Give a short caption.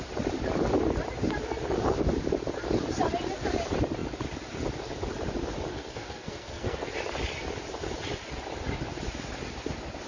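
Gusty wind rumbling on the microphone, rising and falling unevenly.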